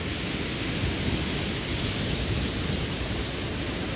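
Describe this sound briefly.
Wind buffeting the microphone on an open beach.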